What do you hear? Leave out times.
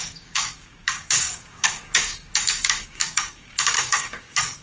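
Two spinning Beyblade Burst tops clashing in a plastic stadium.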